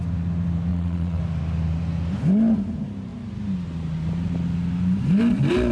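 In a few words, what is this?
car engine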